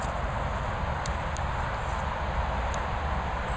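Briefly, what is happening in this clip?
Steady low rumble of wind on the microphone, with a few faint clicks scattered through it.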